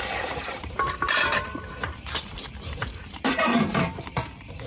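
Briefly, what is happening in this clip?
Crickets chirring steadily, with irregular sharp knocks of a cleaver chopping chicken on a wooden chopping block and a knife cutting ginger on a board.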